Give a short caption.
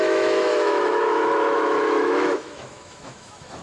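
Nickel Plate Road 765, a Lima-built 2-8-4 Berkshire steam locomotive, blowing its multi-note chime whistle in three long blasts as it passes.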